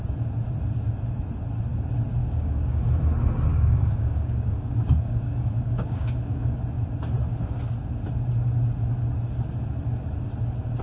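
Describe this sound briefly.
Passenger train running on the rails, heard from inside the carriage.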